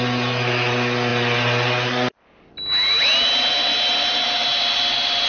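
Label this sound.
power tools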